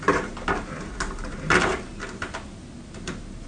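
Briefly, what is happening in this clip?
A handful of short, irregular knocks and clatters, like things being handled in a room.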